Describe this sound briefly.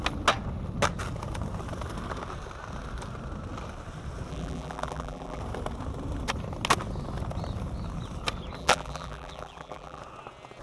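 Skateboard wheels rolling on smooth concrete with a steady rumble.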